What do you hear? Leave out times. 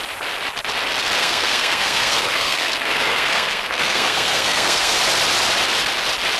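Strong wind and small breaking waves on a lake shore.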